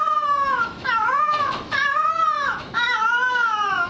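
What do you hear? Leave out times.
Bloodhound puppy howling in a string of about nine short, high calls that bend up and down in pitch: a young hound's first attempts at baying.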